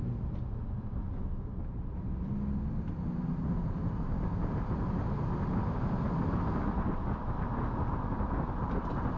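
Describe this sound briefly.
Cab interior of a Ford Super Duty pickup truck on the move: steady engine and road rumble.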